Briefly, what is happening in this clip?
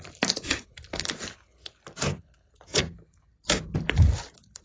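Glossy slime mixed with clay being squeezed, stretched and folded by hand, giving sticky crackling squelches in irregular bursts after a quiet start.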